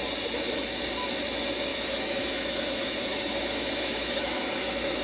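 Radio static: a steady hiss from a radio receiver, with faint muffled audio under it.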